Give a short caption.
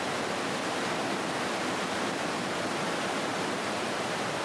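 Mountain stream rapids rushing over boulders: a steady, unbroken whitewater rush.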